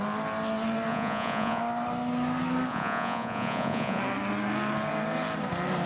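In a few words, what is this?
car engine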